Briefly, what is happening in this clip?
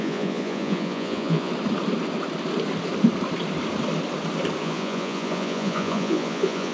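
A shallow mountain stream running over stones: a steady rush of water.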